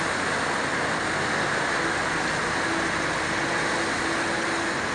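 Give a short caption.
Diesel engine of an old FMC Link-Belt crawler crane running loudly and steadily under work.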